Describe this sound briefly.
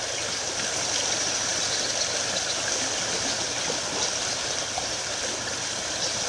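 Shallow river water running over a gravel riffle: a steady rushing.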